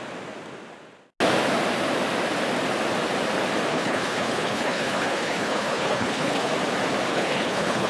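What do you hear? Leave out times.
Brook in flood, overflowing its banks: a steady rush of churning floodwater.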